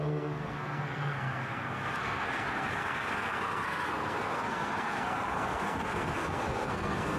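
Twin Williams FJ44 turbofans of a Cessna 525A CitationJet CJ2 on final approach: a steady jet hiss and whine that slowly builds. Wind buffets the microphone near the end.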